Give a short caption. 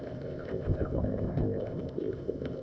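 Underwater sound picked up by a diver's camera: a steady muffled rumble with scattered faint clicks.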